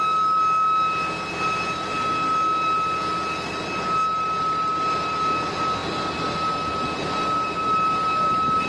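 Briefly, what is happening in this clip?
Emergency vehicle siren wailing, sweeping up and down in pitch several times.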